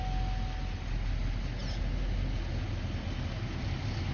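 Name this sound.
truck engine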